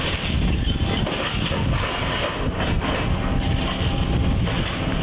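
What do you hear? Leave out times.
Demolition excavator working a rubble pile with its grab: engine running under load, with continuous crunching and clattering of broken debris.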